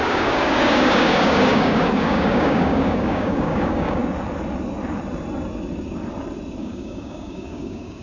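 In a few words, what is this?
toy helicopter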